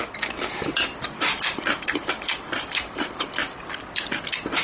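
Close-miked eating: irregular wet chewing and mouth clicks, several a second, with a spoon clinking and scraping in the pot of ramen.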